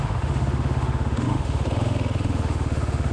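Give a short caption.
KTM 500 single-cylinder four-stroke dirt bike engine running at low speed, the throttle opened and eased off again and again as the bike crawls over rocks. There are a few sharp knocks along the way.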